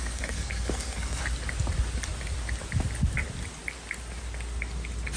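Cats chewing and lapping wet sardines from a tin can: wet, sticky clicks and smacks, several a second. A low thump comes about three seconds in.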